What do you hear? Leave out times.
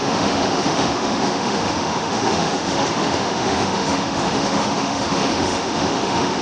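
Scania L94UB Wright Solar single-deck bus heard from inside the passenger saloon while under way: its rear-mounted 9-litre diesel engine running steadily, mixed with road and tyre noise, at an even level.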